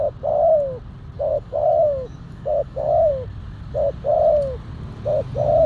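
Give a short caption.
Spotted doves cooing.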